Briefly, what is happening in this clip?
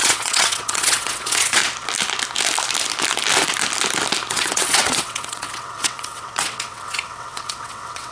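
Small plastic seasoning packets crinkling as they are handled.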